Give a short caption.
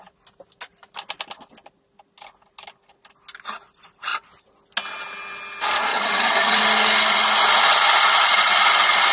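Drill press with a twist bit cutting into a metal bar held in a drill-press vise: a loud, dense cutting noise in two long spells.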